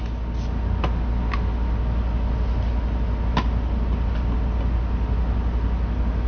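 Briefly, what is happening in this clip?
A pressure cooker of lentils being cooled down to release its pressure, heard as a steady rushing noise with a low rumble.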